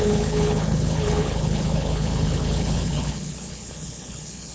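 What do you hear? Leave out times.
Wood-Mizer LT10 bandsaw mill sawing through a maple log, a steady mechanical running sound with sawdust spraying.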